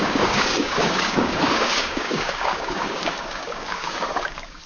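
Shallow creek water sloshing and splashing around people wading in it, louder over the first couple of seconds and then quieter.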